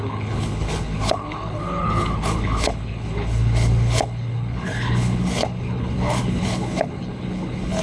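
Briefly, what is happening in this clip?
Kitchen knife slicing red onions on a wooden chopping board.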